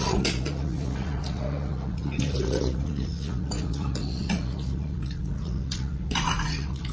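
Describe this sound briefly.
Forks and spoons clicking and scraping against ceramic plates and bowls during a meal, with a few short eating and noodle-slurping noises between the clicks, over a steady low hum.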